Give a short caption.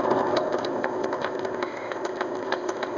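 Drill press motor running steadily while its bit drills holes through a wooden dowel.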